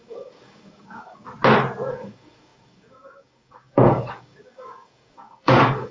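Kitchen knife cutting through raw potato and knocking down onto a chopping board: three firm chops about two seconds apart, then a few lighter taps near the end.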